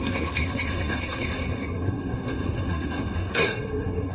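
Salted popcorn shaken in a glass bowl covered with a ceramic plate: a quick rattling and clinking of plate against glass for about two seconds. About three and a half seconds in comes a single sharp knock as the plate is moved.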